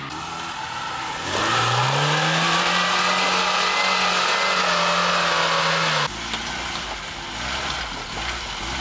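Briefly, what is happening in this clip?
Lada Niva 4x4 engines revving hard in several short off-road clips, the engine note climbing and falling as the wheels spin in mud.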